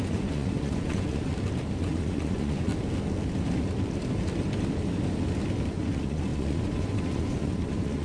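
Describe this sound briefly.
Boeing 777-200ER jet engines and rolling rumble heard inside the rear economy cabin as the airliner turns onto the runway and starts its takeoff roll: a steady, loud, low roar.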